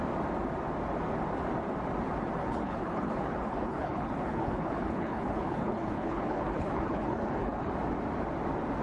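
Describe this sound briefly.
Steady cabin noise of an airliner in flight.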